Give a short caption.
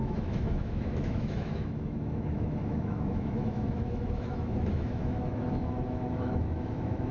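2019 Nova Bus LFS CNG transit bus under way, heard from inside the cabin. Its Cummins L9N natural-gas engine and Voith D864.6 automatic transmission give a steady drivetrain hum with several held tones over road noise and light rattles.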